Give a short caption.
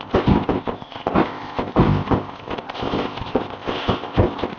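A fireworks display: ground fountains and cakes firing a dense, rapid barrage of bangs and crackles over a steady hiss.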